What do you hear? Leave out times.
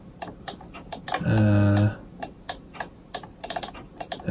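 Irregular sharp clicks of a computer's keyboard and mouse being worked, scattered through the stretch.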